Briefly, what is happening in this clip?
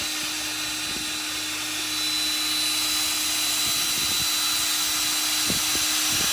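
CS Unitec MAB 485 magnetic drill running steadily under load while drilling through a titanium I-beam: a constant motor hum with a thin high whine over hiss, broken by a few short knocks.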